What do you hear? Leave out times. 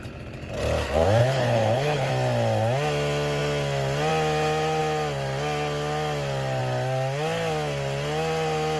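Echo CS501P two-stroke chainsaw idling.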